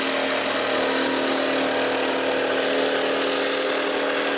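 Rockwell Bladerunner tabletop saw running steadily, its reciprocating T-shank jigsaw blade cutting a curved scroll cut through wood, with a constant motor hum.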